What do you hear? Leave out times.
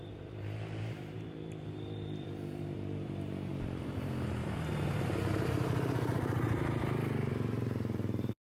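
An engine running.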